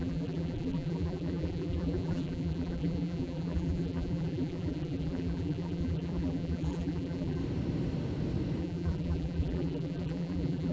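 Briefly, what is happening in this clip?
Steady low rumble of an Airbus A321 airliner's cabin in descent, engine and airflow noise heard from a window seat, with a couple of faint clicks.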